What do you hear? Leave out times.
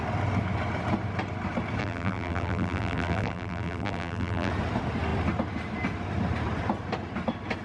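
A passenger train of a diesel-electric locomotive and coaches rolling past, the wheels clicking over rail joints.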